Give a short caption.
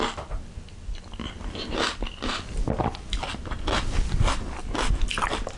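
Close-miked chewing and lip-smacking of handfuls of rice and chicken stew eaten by hand, with crunchy bites now and then and a few louder bites later on.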